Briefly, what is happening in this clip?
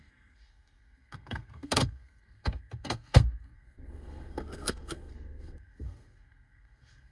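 Car door and cabin handling in a Volvo V90 Cross Country.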